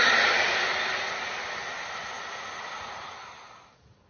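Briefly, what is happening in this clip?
Passenger coaches of a PKP Intercity train rushing past on the rails, a steady loud rolling noise from the wheels.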